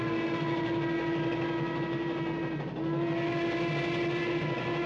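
Steam locomotive whistle blowing a long, steady note that breaks off briefly about three seconds in and then sounds again, over the rumble of the running train.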